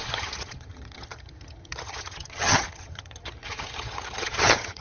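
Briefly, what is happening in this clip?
Plastic bags crinkling and rustling in irregular handfuls as packaged clothes are rummaged through and pulled out, with sharp crackles throughout.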